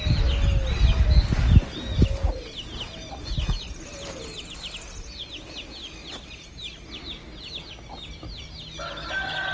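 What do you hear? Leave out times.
Farmyard chickens clucking.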